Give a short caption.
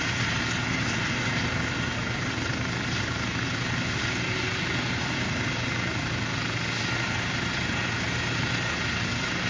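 Light helicopter's turbine engine and rotor running steadily on the ground.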